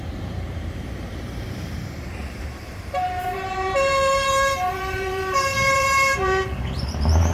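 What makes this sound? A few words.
truck engine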